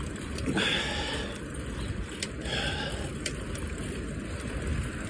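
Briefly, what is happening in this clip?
Bicycle rolling along an asphalt street: a steady low rumble of wind and tyre noise.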